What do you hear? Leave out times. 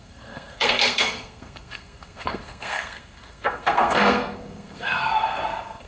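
Metal tools clanking and knocking against a truck's steel frame and suspension parts as bolts are worked by hand.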